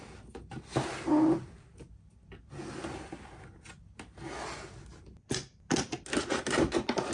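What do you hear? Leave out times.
Toy packaging being handled and opened: irregular scratching, rubbing and tearing of cardboard and plastic, with small clicks.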